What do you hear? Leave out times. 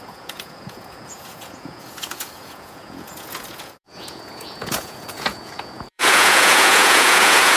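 Scattered light clicks and knocks of split bamboo strips being handled and woven into a cage.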